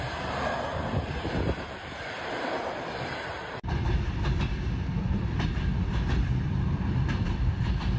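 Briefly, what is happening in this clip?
Passenger coaches rolling along a station platform.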